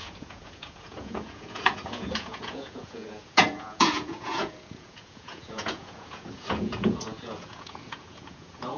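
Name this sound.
wire connectors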